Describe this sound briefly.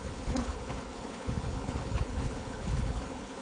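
Honeybee colony buzzing steadily from an open hive. A few knocks and thumps of wooden hive frames being handled come through.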